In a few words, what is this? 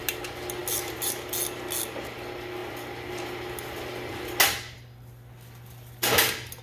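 ratchet wrench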